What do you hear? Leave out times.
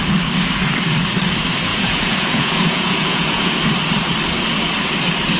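Riding behind a miniature coal-fired steam locomotive: a steady, loud rumble and rattle of the riding car's small wheels running on the raised track.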